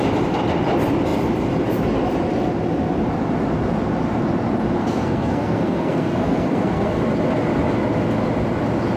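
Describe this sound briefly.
R160 subway car running at speed, heard from inside the car: a steady rumble of wheels and running gear.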